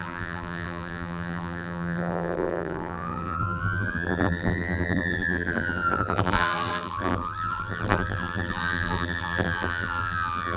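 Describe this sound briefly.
Fire truck sirens passing.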